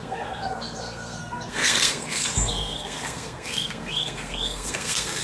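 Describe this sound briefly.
Hands handling thin aluminium foil and small parts on a wooden table: foil rustling and crinkling as it is smoothed and folded, with scattered sharp clicks and taps, a couple of low thuds, and a few short high chirps.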